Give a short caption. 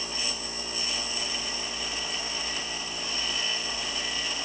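Power grinder grinding metal, a steady high-pitched whine with a grating rasp.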